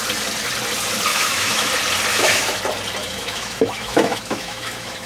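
Bailed seawater poured from a plastic tub into a stainless steel sink: a steady splashing rush for about three seconds that then dies down, followed by a few sharp knocks.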